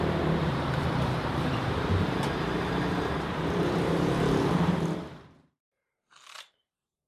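Loud steady mechanical rumble with a low hum, fading out about five and a half seconds in. Near silence follows, with one short soft noise about a second later.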